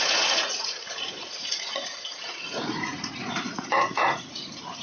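Saucy Manchurian sizzling in a nonstick kadai, a soft hiss that fades after about a second. A silicone spatula then stirs and scrapes through it, with two short knocks against the pan about four seconds in.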